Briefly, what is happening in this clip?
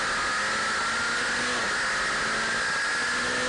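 Sport motorcycle engine at racing speed, heard from the rider's seat. The revs climb and drop repeatedly through the gears and corners.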